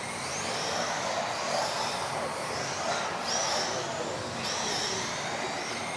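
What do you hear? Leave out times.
Several 1:10 electric off-road RC buggies racing: high-pitched whines from their modified-class motors rise and fall again and again as the cars accelerate and brake, over a steady rushing noise.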